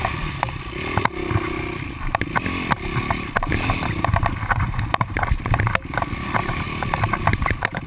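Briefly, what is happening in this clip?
Yamaha YZ450F four-stroke single-cylinder engine heard from on the bike, its revs rising and falling as it rides along a rocky, muddy creek bed, with frequent knocks and rattles from the bike over rocks.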